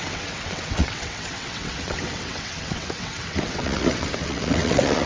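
A mass of live juvenile Asian swamp eels squirming in water inside a plastic bag: a steady wet crackle and rustle like rain, with a sharp tap about a second in and busier splashing in the second half.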